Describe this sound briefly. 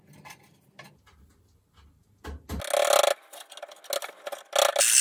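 Hand tools working wood: scattered light knocks and scraping.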